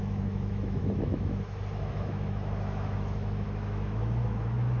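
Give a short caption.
Chevrolet Corvette Stingray C8's 6.2-litre V8 exhaust note as the car pulls away and drives off.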